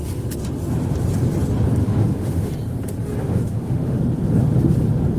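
Storm-force wind buffeting the phone's microphone: a loud, steady low rumble that swells slightly now and then.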